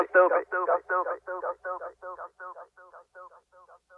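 A rapped vocal hook: the word "dance" repeated rapidly, about five times a second, with no beat under it. It sounds thin and fades out to silence about three seconds in, ending the track.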